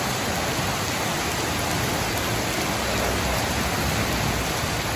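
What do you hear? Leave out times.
Heavy rain and fast-flowing muddy floodwater of a flash flood, a steady, even rushing hiss.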